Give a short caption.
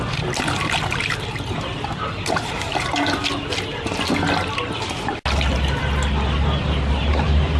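Vegetables being washed by hand in water in a large metal basin: water sloshing and splashing, with many light knocks as cucumbers and limes bump against the basin.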